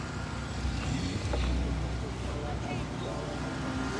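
Outdoor street ambience: a steady low rumble of traffic and wind, swelling briefly in the middle, with faint distant voices near the end.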